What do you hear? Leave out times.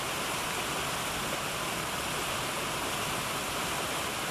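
Small woodland waterfall cascades pouring over mossy rocks into a pool: a steady, unbroken rush of falling and splashing water.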